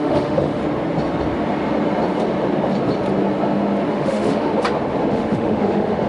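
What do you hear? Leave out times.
Tatra T6A5 tram running along its track, heard from inside the driver's cab: a steady rolling rumble of steel wheels on rail.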